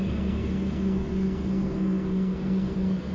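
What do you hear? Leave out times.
A watercraft's engine drones steadily at speed, its low hum pulsing slightly and regularly, over the hiss of churning water spray.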